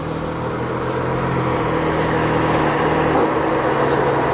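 Jeep Wrangler engine running steadily under load as the Jeep crawls up a rutted mud trail, a steady hum that grows gradually louder.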